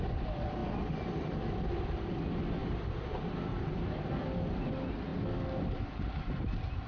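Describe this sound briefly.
Background ambience of people talking and a vehicle engine running steadily, with some wind on the microphone.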